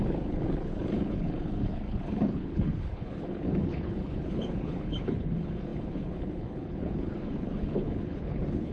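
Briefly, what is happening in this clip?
Wind buffeting the microphone aboard a small fishing boat at sea, over a steady low rumble of the boat on the water, with a few sharp knocks.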